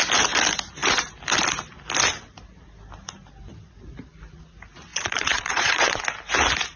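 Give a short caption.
Plastic snack bags crinkled and crumpled by hand in short bursts.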